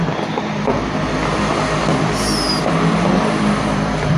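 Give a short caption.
Cardboard smartphone box being opened by hand: the lid scraping and sliding off with light rustling, and scattered small taps and clicks. Quiet.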